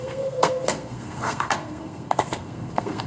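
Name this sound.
clicks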